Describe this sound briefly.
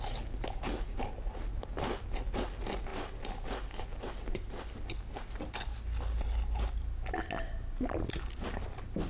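Close-up crunching and chewing of crisp snacks, bite after bite, with many sharp, irregular crunches as the food breaks between the teeth.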